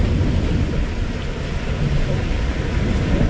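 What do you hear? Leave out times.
Steady rushing, rumbling noise of wind buffeting the microphone, with sea surf.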